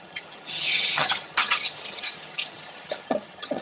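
Hands handling a plastic Xyron sticker maker and crinkly plastic packaging: a short rustle about a second in, a sharp knock, then a few light clicks and taps.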